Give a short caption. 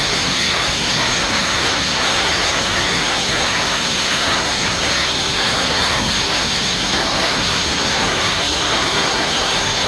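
Turbomeca Arriel 1D1 turboshaft engine running steadily: a loud, even turbine rush with a steady high whine over it.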